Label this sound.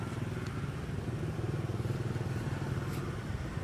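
engine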